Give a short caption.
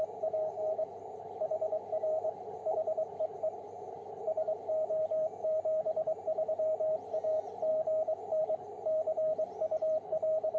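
Morse code on the 10-metre band from a Yaesu transceiver: one steady mid-pitched tone keyed on and off over narrow-filtered receiver hiss.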